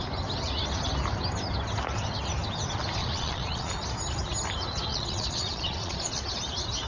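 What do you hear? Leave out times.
Many small birds chirping and twittering at once in quick, high notes, which the filmer takes for yellow finches (American goldfinches). A low steady background rumble runs underneath.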